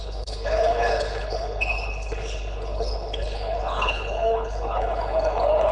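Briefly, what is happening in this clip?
Live game sound of a basketball being dribbled on a hardwood court, with scattered shouts and voices ringing in a sports hall.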